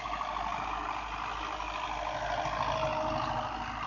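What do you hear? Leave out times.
Belarus 510 tractor's four-cylinder diesel engine running under load as it pulls an offset disc harrow through the field.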